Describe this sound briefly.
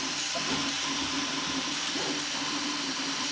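3D printer running mid-print: stepper motors whirring, their pitch wavering and shifting as the print head moves, over a steady hiss.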